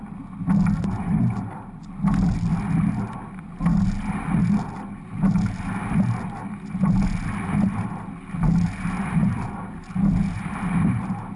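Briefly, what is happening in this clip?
Quad scull being rowed hard: a loud knock and surge with each stroke, about forty strokes a minute, over a steady rush of water along the hull.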